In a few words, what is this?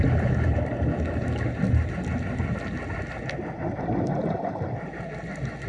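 scuba bubbles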